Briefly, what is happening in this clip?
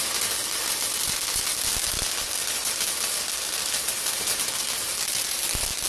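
Stick (MMA) arc welding: the electrode's arc crackles and sizzles steadily as the rod burns off and spatters sparks.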